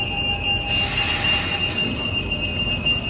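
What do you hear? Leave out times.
Renfe class 447 electric commuter train standing at the platform with a steady hum.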